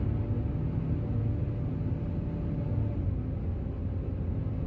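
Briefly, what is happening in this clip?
Volvo B7TL double-decker bus running, its diesel engine rumbling under the steady whine of the engine cooling fan.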